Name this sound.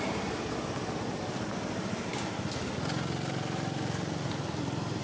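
vehicle engine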